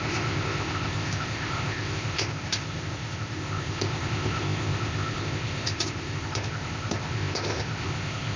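Pastry patties deep-frying in hot oil: a steady sizzle with scattered sharp crackles and pops, over a constant low hum.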